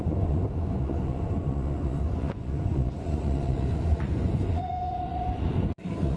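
KRL commuter electric train running, heard from inside the carriage: a steady rumble and wheel noise. A brief steady tone sounds about four and a half seconds in, and the sound drops out for an instant shortly after.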